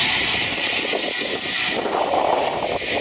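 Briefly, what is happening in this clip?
Bulleid Battle of Britain class steam locomotive 34081 drawing into the station with its train.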